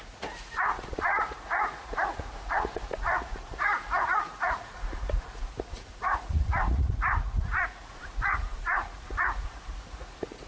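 Search-and-rescue dog barking over and over, about two barks a second with a short break midway: a bark alert that it has found the hidden person.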